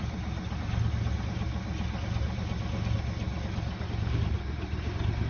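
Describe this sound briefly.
1969 Ford C700 truck's 330 cubic-inch V8 idling steadily. It is running on the fuel left in the carburetor float bowls, with no fuel yet coming from the fuel pump.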